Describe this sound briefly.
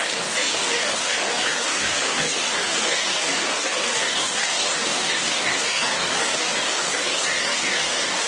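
Woollen mill machinery running: a loud, steady, dense clatter of yarn spinning and winding frames, with a light regular ticking in it.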